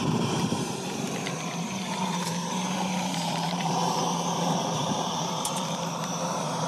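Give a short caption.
Vintage kerosene tractor engine running steadily.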